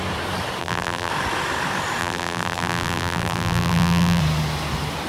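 A motor vehicle's engine running under steady outdoor background noise. The engine grows louder about three seconds in, then fades again about a second and a half later.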